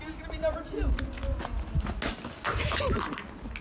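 A soda can being smashed: one sharp, loud smack about two seconds in.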